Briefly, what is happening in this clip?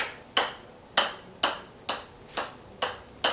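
Golf ball bouncing again and again on the face of a golf iron.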